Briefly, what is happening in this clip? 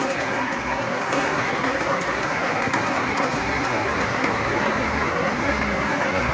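Bus engine running steadily with a constant whine.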